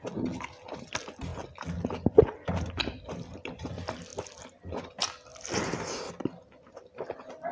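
Close-miked chewing and crunching of a mouthful of rice eaten by hand, with many small crackles and clicks. Fingers mix and squish rice on a steel plate in between bites.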